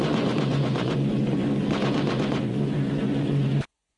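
Film soundtrack of a biplane's engine droning steadily, with several short bursts of rapid machine-gun fire over it. The sound cuts off abruptly near the end.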